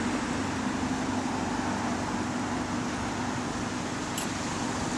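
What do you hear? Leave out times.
Diesel engine of a single-deck bus idling steadily with a rattly sound.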